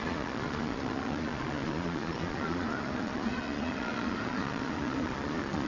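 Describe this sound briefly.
Crowd noise in an indoor water-park pool: many voices chattering and calling over steady splashing and the wash of water.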